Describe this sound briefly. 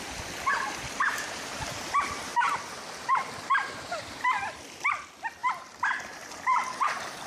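Australian Shepherd barking repeatedly in short, high barks, often two in quick succession, about sixteen in all.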